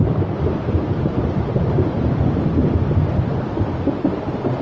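Rainstorm noise: a steady, dense, low-pitched wash of sound with no single thunderclap standing out.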